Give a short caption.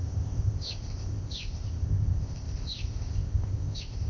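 A bird chirping repeatedly.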